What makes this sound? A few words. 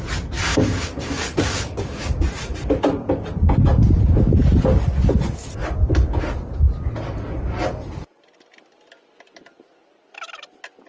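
paintbrush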